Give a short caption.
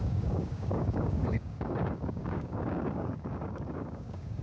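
Wind buffeting the microphone over rough surf breaking on the shore, with indistinct people's voices in the background.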